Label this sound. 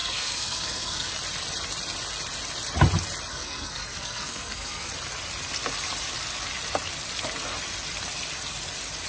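frying food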